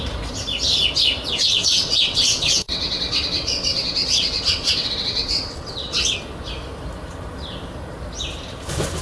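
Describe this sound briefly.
Small birds chirping in quick, overlapping high notes.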